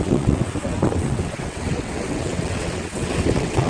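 Ocean waves washing against a rock seawall, with wind buffeting the microphone.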